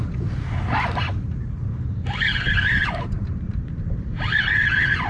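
A fishing reel cranked in three short bursts of about a second each, its whir rising in pitch as each burst starts and dropping as it stops. The angler is reeling a hooked fish up from the bottom.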